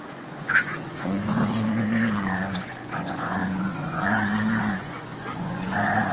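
Dogs growling in play while tugging a stick between them: low, drawn-out growls lasting one to two seconds each, with short breaks. A short knock comes about half a second in.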